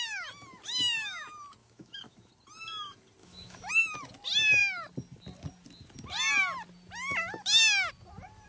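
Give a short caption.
Domestic cat meowing over and over.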